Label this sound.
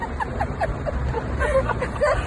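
laughter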